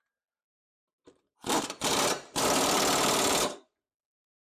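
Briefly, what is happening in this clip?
Air impact wrench tightening the bolt of a new mower blade onto the deck spindle.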